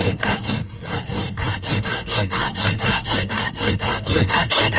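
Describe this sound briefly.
Saw blade sawing back and forth into the tombac jacket of a phosphorus-filled incendiary bullet held in a vise, in quick, even strokes that grow louder.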